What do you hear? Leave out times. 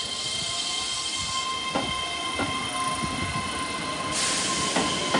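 Keihan 3000 series electric train pulling away and accelerating.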